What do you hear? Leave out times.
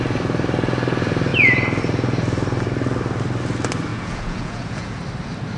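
A few short, high-pitched animal chirps, each falling in pitch.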